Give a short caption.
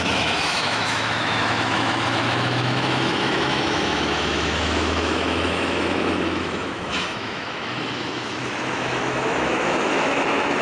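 Scania R620 truck's V8 diesel engine running.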